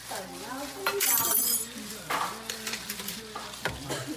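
Metal ladle scooping braised beef, vegetables and juices out of a plastic oven bag into a ceramic bowl: wet stirring and clinking against the dish, with a brief loud sharp scrape about a second in.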